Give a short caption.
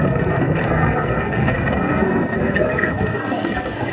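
Scuba diver's breathing through a regulator: long surges of exhaled bubbles rushing and gurgling, separated by short hissing inhalations, in a slow repeating cycle.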